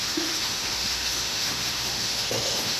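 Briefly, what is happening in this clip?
A Rottweiler mouthing and licking a raw carrot: soft clicks and knocks now and then over a steady hiss like running water.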